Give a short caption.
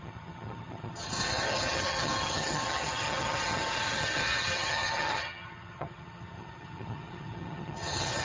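Saw bench with a circular blade cutting a block of wood in repeated passes.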